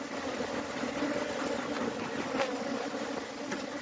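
Steady hum of a honeybee colony buzzing over the open hive's frames.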